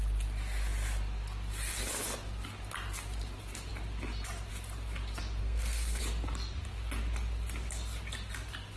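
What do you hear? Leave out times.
Cooked prawns' shells crackling and snapping as they are peeled by hand, with the prawns bitten and chewed, over a steady low hum.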